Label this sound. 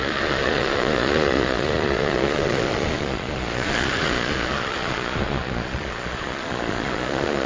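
ocean surf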